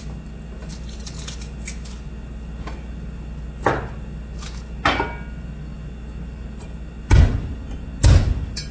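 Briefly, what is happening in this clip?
Garlic cloves being peeled by hand: dry papery skins crackling and ticking, broken by several sharp knocks and taps, a few of them heavier thuds, over a steady low hum.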